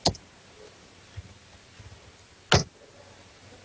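Two sharp clicks over a quiet room: a light one just after the start and a much louder one about two and a half seconds later.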